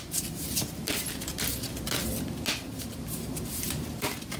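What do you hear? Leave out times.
A large oracle card deck being shuffled by hand.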